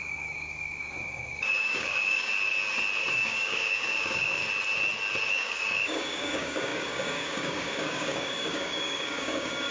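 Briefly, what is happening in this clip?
Electric hand mixer running, its beaters whirring through batter in a stainless steel bowl: a steady high motor whine.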